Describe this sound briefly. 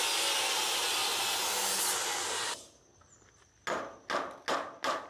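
A hammer driving a small nail into the wooden post of a sand sieve frame to hold the cord in place.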